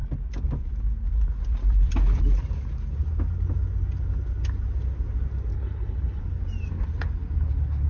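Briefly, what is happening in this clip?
2003 Buick Regal heard from inside the cabin while driving: a steady low road and engine rumble, with scattered knocks and rattles as the car rides over a rough road on its air suspension.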